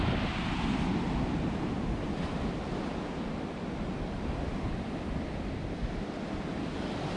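Strong sea surf breaking and washing up a sandy beach, a steady rushing wash that eases a little mid-way and builds again near the end, with wind buffeting the microphone.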